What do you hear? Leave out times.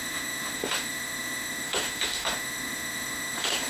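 Computer keyboard being typed on: short runs of key clicks with pauses between them. A faint steady high-pitched whine sits underneath, which the uploader puts down to his PC fan.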